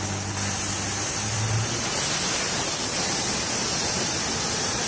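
Turbocharged engine of a rat rod running hard under load on a chassis dyno, with a high turbo whistle that climbs in pitch, peaks about two and a half seconds in, then holds high.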